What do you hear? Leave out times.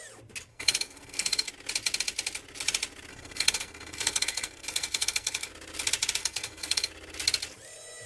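Impact printer printing a line of ASCII art: rapid, steady clacking of the print head as it strikes along the line, over a low motor hum.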